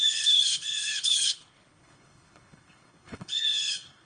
210913 Blue Jay, calls many, close, urban backyard, TORONTO 9am
Blue Jay calls, backyard, urban residential, Toronto. Roof mounted CS-10EM mics.